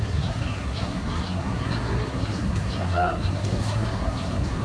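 Outdoor ambience: a steady low wind rumble on the microphone, with small birds chirping in the background and one short rise-and-fall call about three seconds in.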